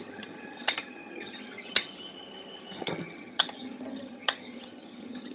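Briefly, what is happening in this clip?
Irregular sharp clicks and taps of small metal and plastic spinning-reel parts and tools being handled as the reel body is opened, about a dozen in all.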